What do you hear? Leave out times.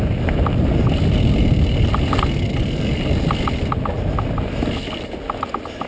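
Mountain bike ridden over a rocky dirt trail.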